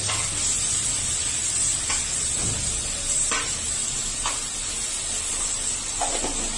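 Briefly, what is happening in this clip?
Spiced gravy of oil, turmeric, chilli and water sizzling steadily in a metal kadai, with a few light clicks of the metal spatula against the pan.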